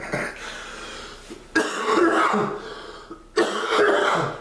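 A man's hard, hacking coughs from a chest illness that brings up phlegm. There are two loud coughing bouts of about a second each, about two and three and a half seconds in.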